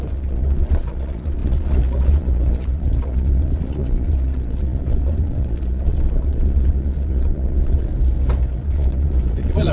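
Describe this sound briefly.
Car driving over a rough unpaved dirt road, heard from inside the cabin: a steady low engine and tyre rumble with frequent small knocks and rattles from the bumpy surface.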